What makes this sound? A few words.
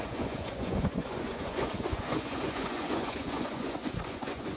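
sled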